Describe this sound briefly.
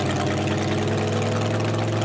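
Mega truck's engine heard from inside the cab, running steadily as the truck drives along.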